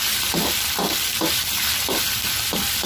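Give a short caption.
Pork sizzling as it sautés in a pan with garlic, onion and tomato.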